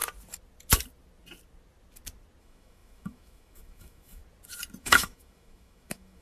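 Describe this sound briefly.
Close-up handling sounds of hands working small objects on a wooden table: scattered clicks, taps and knocks, with a few short rasping and tearing sounds.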